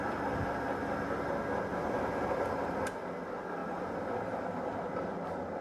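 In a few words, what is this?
lathe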